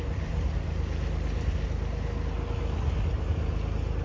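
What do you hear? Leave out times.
Boat engine running steadily aboard a cruise boat: a constant hum over a low rumble.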